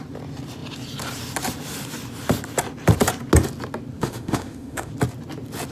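Handling noise: scattered light taps and knocks, with a cluster of sharper knocks about three seconds in, the sharpest about three and a half seconds in.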